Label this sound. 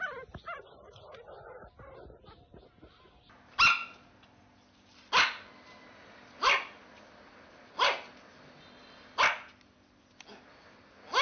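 dog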